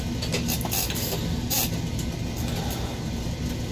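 Small hand screwdriver working the bolt of a metal servo horn on an RC crawler: a few faint clicks and scrapes of tool on metal, about half a second, a second and nearly two seconds in, over a steady low hum.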